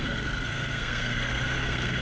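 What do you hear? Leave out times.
ATV engine running steadily at low speed over a rough dirt trail.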